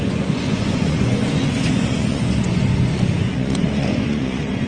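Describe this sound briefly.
Steady traffic on a multi-lane city road: cars and motor scooters passing in a continuous low rumble.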